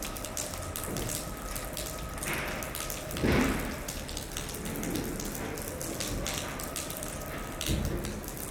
La Rochelle, France - Its raining
A constant rain is falling on La Rochelle this morning. Water is falling from gutters.